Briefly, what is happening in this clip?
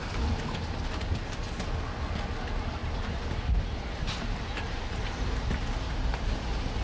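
Steady low rumble of wind on the microphone, with indistinct voices in the background and a few sharp clicks.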